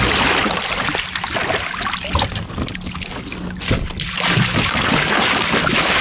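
Water splashing and dripping around a freshly landed bowfin, with scattered knocks and a few dull thumps against a plastic kayak hull as the fish is handled.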